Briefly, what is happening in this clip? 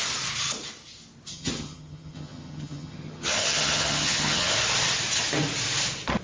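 Expanded-polystyrene foam packing being pulled out of a cardboard carton, in several bursts of rubbing and scraping.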